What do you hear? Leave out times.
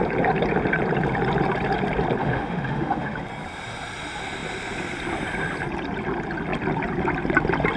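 A scuba diver breathing underwater through a regulator.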